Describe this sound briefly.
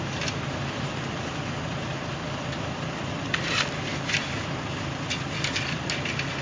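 Wire-mesh cage trap rattling and clinking in several short bursts as a caught coyote is worked into it with a catch pole. A steady low hum runs underneath.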